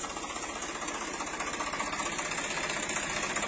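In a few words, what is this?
toy tractor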